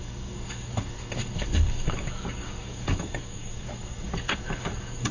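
Ampex 601 tape transport running, with a steady motor hum and scattered light ticks from the drive mechanism, and a sharper click near the end.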